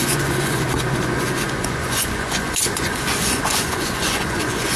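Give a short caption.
Hobby knife cutting through layered craft foam on a wooden block: scattered short scrapes and sharp clicks, with a few brief louder scraping strokes, over a faint steady hum.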